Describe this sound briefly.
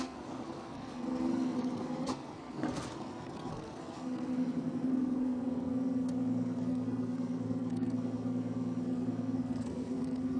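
Vehicle engine running at a steady pitch, heard from inside the cab while driving.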